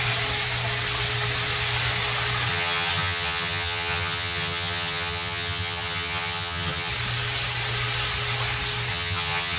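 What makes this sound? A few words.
frying fish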